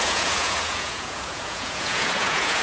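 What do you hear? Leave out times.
Shallow waves washing up over wet sand and drawing back.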